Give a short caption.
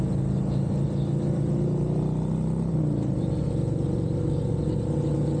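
Harley-Davidson V-twin motorcycle engine running steadily under way, with road and wind noise.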